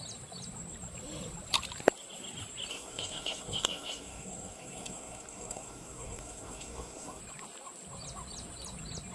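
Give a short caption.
Outdoor ambience at a small stream: water trickling, a steady high-pitched tone, faint bird chirps, and a few short sharp sounds.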